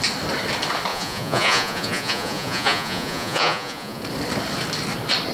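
A few slow, irregular footsteps scuffing on a gritty concrete floor, the loudest about three and a half seconds in.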